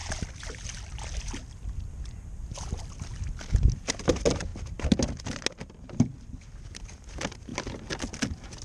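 Clicks, knocks and rustles of fishing gear being handled in a plastic kayak, with one heavy thump on the hull a little under three and a half seconds in.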